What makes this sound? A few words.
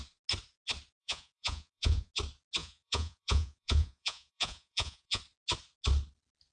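mortar and pestle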